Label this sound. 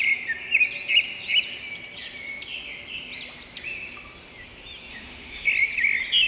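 bird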